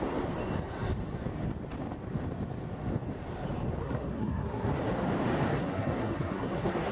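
Norfolk Southern intermodal train's container and trailer cars passing at speed close by: a loud, steady rush of steel wheels on rail and displaced air, with the train's wind buffeting the microphone.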